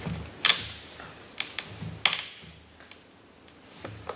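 Small screwdriver driving a little screw down through a servo's plastic control arm: a handful of sharp, irregular clicks and taps.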